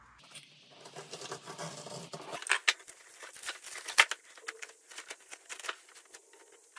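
Saran plastic wrap and tape being cut and peeled off a freshly cured carbon-fiber hockey stick blade, crinkling and tearing in a run of quick irregular crackles. The loudest tearing comes about two and a half to four seconds in.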